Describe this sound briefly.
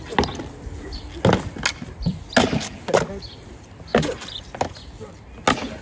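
Spear shafts striking wooden round shields and each other during sparring.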